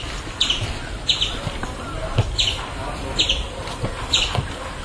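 A bird repeating a short, high, falling call at an even pace, roughly every two-thirds of a second, with a single knock about midway.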